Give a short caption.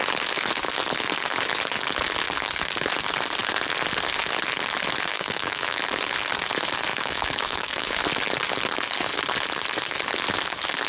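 Steady rain falling: an even hiss made up of many small drop impacts.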